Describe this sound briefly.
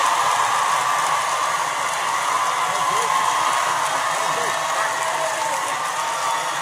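A large crowd cheering and applauding, with scattered shouts and whoops, slowly dying down.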